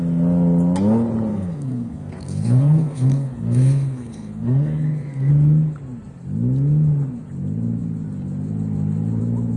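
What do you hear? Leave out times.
Mitsubishi Pajero's engine revving hard on a steep loose-gravel climb.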